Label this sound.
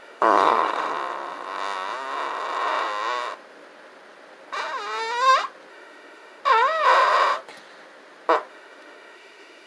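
fart sound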